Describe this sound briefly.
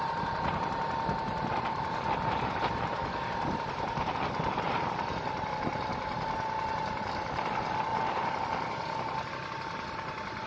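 Simar two-wheel garden tractor's engine running steadily under load as it pulls a plough through the soil, with a steady high whine over the engine note.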